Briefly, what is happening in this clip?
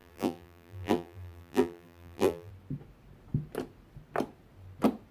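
Fluffy slime made of clear slime and shaving foam being worked by hand, crackling and popping.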